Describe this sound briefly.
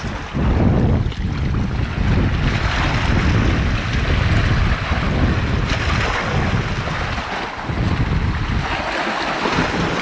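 Wind buffeting the microphone over water splashing and washing against riprap rocks at the shoreline.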